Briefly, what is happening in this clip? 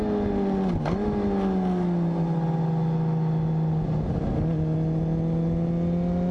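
Sport motorcycle engine at high revs heard from onboard, with wind rushing over the camera.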